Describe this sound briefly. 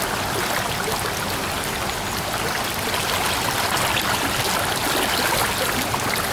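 Shallow river water flowing over a pebbly bank: a steady babble of running water, with many small splashes and trickles.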